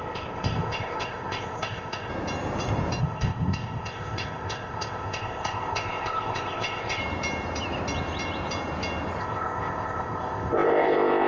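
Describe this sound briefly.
Grade-crossing bell ringing rapidly and evenly as the crossing activates for an approaching train.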